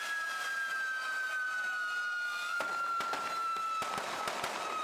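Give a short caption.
Correfoc fireworks: handheld spinning spark fountains (carretilles) hissing, with a whistling tone that slides slowly down in pitch.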